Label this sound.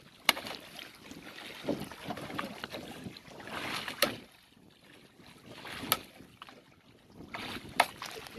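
fish splashing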